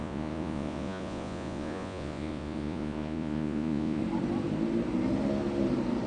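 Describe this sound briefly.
Street traffic.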